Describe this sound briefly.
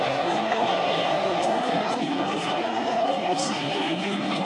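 A pack of dirt-track sportsman race cars racing around a dirt oval, several engines at full throttle together. The engine note drones steadily, its pitch shifting as the cars pass and lap.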